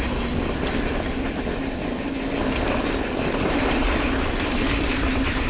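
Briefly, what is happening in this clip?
Mountain bike riding down a dirt trail: a steady rushing noise of wind and rolling tyres, with frequent rattles and knocks as the bike goes over bumps.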